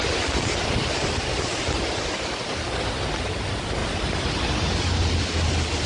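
Steady outdoor background hiss with no single event standing out, the kind of wash made by wind through trees and distant city noise. A faint low hum comes in briefly near the end.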